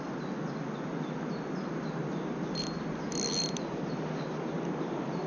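Spinning reel (Stinger Innova 1003) giving two brief ratcheting whirrs about two and a half and three seconds in, with a single click later, over steady outdoor background noise.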